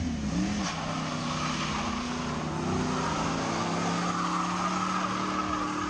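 Car doing a burnout: the engine is blipped up and down for about a second, then held at high revs while the tyres spin and squeal steadily. The revs and squeal drop away shortly before the end.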